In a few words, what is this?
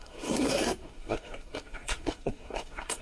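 noodle slurping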